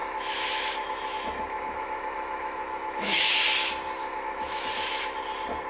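Short breathy hissing rushes, one with each banded X3 bar deadlift rep against three heavy resistance bands; the loudest comes about three and a half seconds in, as the lift reaches the top. A steady hum runs underneath.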